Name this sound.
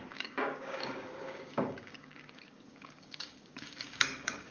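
cutlery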